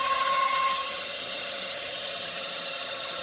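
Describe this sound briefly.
Automatic CNC wood-turning machine for beads and lamp bases running through repeated work cycles.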